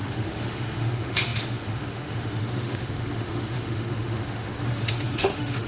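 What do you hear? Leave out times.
Metal slotted spoon clinking and scraping against a metal vessel and pot rim as soaked rice is tipped into a pot of boiling water. There are several sharp metallic clinks over a steady low hum.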